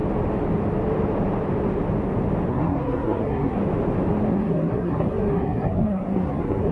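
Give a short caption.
Car driving at expressway speed: a steady rush of tyre and road noise with a low engine hum, and a couple of brief knocks from the road surface.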